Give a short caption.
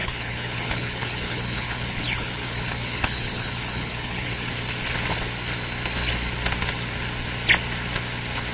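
Static from an HF radio receiver tuned to 27.555 MHz on the 11-metre band with no station coming through: a steady hiss of band noise with scattered crackles and a low steady hum underneath.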